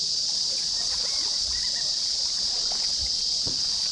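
Outdoor ambience dominated by a steady, high-pitched insect chorus, with a few faint bird chirps over it.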